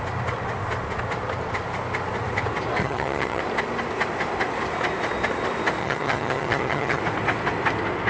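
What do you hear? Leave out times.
Passenger train on a 7¼-inch gauge miniature steam railway running past close by.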